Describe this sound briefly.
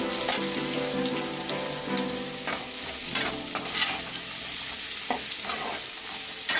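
Chopped white onions sizzling in hot sesame oil in a metal kadai while a slotted metal spatula stirs them.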